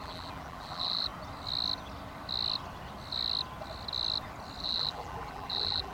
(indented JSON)
{
  "title": "Rijeka, Croatia, Grasshoppers - Grasshoppers, Birds",
  "date": "2013-05-19 19:40:00",
  "latitude": "45.33",
  "longitude": "14.47",
  "altitude": "150",
  "timezone": "Europe/Zagreb"
}